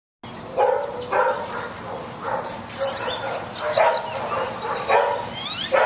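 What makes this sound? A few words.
dog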